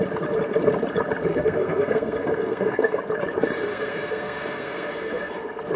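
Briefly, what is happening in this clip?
Scuba diver breathing underwater through a regulator.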